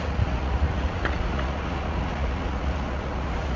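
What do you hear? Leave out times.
Diesel engine running with a steady hum.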